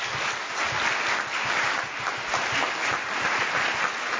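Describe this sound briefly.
An audience applauding.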